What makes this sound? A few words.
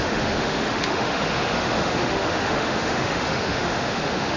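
ocean surf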